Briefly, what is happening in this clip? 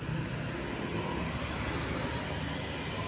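Road traffic passing.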